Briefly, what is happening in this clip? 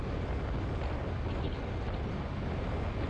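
Steady wind rumble on an action camera's microphone while riding a motorcycle at road speed, with the motorcycle's engine and tyre noise underneath.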